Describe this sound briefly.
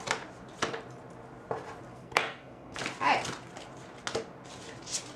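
Picture cards tapped down onto a cardboard board, slid and picked back up.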